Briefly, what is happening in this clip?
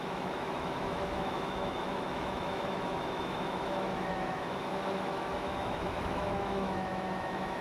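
Claas Jaguar forage harvester running under load as it picks up and chops a grass swath: a loud, steady machine drone.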